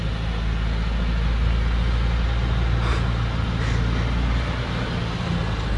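Diesel engine of an old Thaco Forland log truck running low and steady as the loaded truck creeps down a steep dirt slope, with a short hiss about three seconds in.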